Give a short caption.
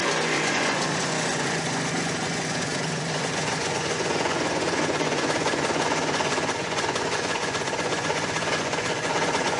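Polaris Trail Boss 250's two-stroke single-cylinder engine running, just brought back to life after sitting for years.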